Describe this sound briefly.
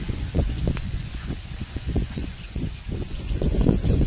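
Insects chirping in a fast, regular pulse, high-pitched, over a louder, uneven low rumble.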